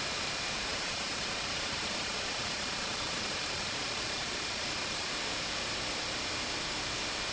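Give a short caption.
A pure 8848 Hz sine tone, a single steady high-pitched whistle held at constant level, used as a speaker test and speaker-cleaning tone.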